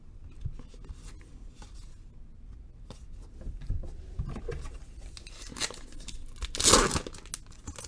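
Trading cards handled and shuffled with light rustling and small clicks, then a card pack's wrapper torn open in one loud rip about seven seconds in.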